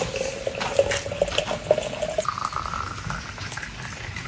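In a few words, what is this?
pouring water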